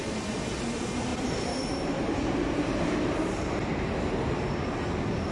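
Metro train running along an underground station platform: a loud rumble of wheels on rail with a faint high wheel squeal, growing louder over the first few seconds and then holding steady.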